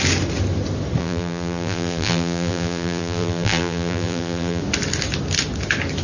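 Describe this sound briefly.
Plastic packaging crinkling as it is opened by hand.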